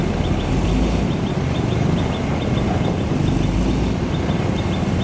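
Motor grader's diesel engine running under load, a steady low rumble that swells and eases every second or two. A faint, rapid high ticking, about four ticks a second, runs over it.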